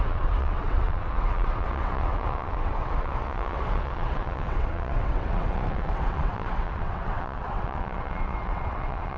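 Four turbofan engines of a Boeing 747-8 (GEnx) running at high thrust as the jet departs, a steady deep rumble with a broad rushing noise that slowly fades as it moves away.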